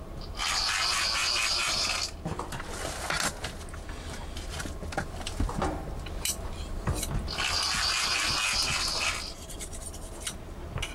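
Two bouts of scraping, each about two seconds long, with scattered clicks and knocks between them.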